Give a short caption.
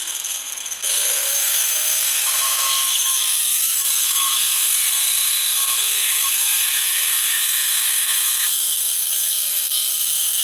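Electric angle grinder with a thin cutoff wheel cutting through the steel frame horn of a 1964 Chevrolet Impala.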